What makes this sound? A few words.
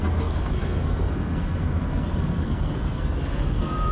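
reversing alarm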